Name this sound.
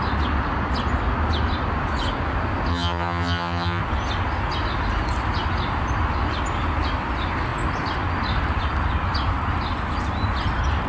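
footsteps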